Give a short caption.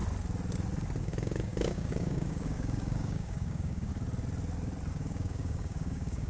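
Trials motorcycle engine running at low revs over loose rocks, with scattered sharp knocks and clatters from stones and the bike.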